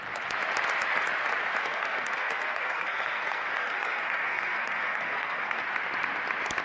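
Orchestra's last chord cutting off, then a large audience breaking into steady applause, with sharp claps close by.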